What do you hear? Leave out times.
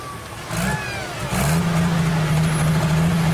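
Pro Stock pulling tractor's turbocharged diesel engine running flat out under load down the track.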